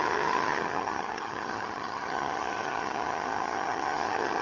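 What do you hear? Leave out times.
Go-kart engine heard from a camera mounted on the kart, its note climbing as it accelerates and falling as the throttle is lifted.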